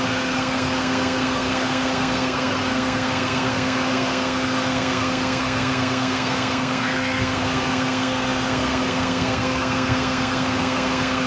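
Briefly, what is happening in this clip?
Vacuum running steadily, with a constant hum, as it sucks up bald-faced hornets at the nest entrance.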